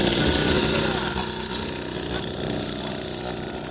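Motorcycle engine running close by, loudest in the first second and then settling a little lower.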